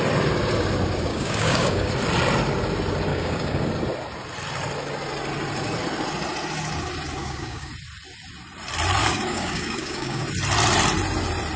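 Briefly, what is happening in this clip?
Truck diesel engine fitted as the power unit of a long-tail boat, running hard and driving its long propeller shaft.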